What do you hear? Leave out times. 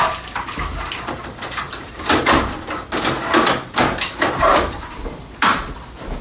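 Irregular knocks, taps and clatter as panels are handled and fitted into a wheeled metal snake rack.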